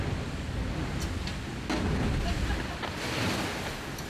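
Wind and rushing sea water around an offshore racing yacht under way, heard at its open companionway hatch, with wind buffeting the microphone. A sharp knock about two seconds in is the loudest moment.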